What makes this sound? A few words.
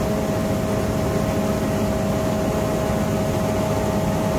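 diesel generator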